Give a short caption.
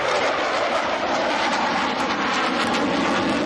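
F-15C Eagle fighter jets passing low overhead, their twin turbofan engines loud.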